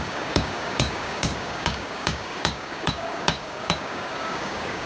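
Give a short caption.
A heavy cleaver blade chops sticks by a campfire.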